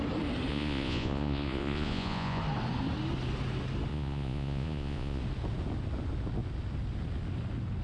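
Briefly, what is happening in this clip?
Nissan Skyline R32's engine revving hard in repeated climbing bursts that drop away as the throttle lifts, with tyres skidding and squealing.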